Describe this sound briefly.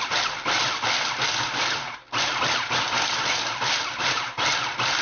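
Food processor grinding chocolate chips, its motor whirring under the rattle of the chips against the bowl and blade. It is run in three pulses.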